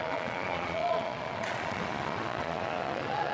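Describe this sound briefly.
Basketball being dribbled on a hardwood gym floor during play, with players running and spectators' voices echoing through the hall.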